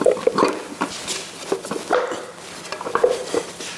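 Torque converter being turned by hand and worked onto the input shaft of a TH700 automatic transmission: irregular metal clicks and clunks, the sharpest about two seconds in.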